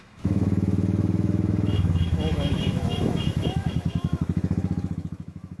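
A motor vehicle's engine running with a fast, even pulsing, starting suddenly about half a second in, with people's voices over it from about two seconds in.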